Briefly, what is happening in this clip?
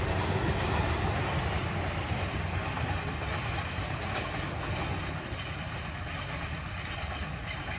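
Freight train of covered goods wagons rolling past, wheels clattering over the rail joints, the sound slowly fading as the last wagons and the brake van go by.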